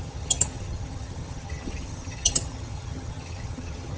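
Two pairs of quick, faint mouse-button clicks, about two seconds apart, over low room hum.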